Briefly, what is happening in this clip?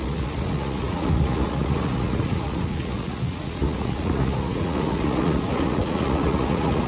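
Heavy wind-driven rain pouring down in a storm, a loud steady rush with a deep low rumble underneath.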